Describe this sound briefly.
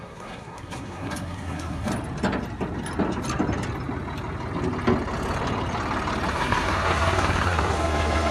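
Tractor-mounted backhoe working: the tractor's diesel engine running hard under load with a steady whine from the hydraulics as the boom and bucket are worked by the control levers.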